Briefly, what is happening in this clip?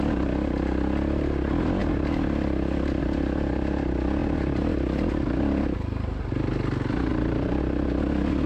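Yamaha WR450F dirt bike's single-cylinder four-stroke engine running while ridden, its revs rising and falling.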